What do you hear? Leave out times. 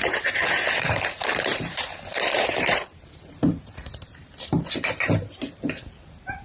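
African grey parrot working a plastic-and-metal toy with its beak: three spells of rapid, scratchy clicking and rattling, with scattered single taps between them.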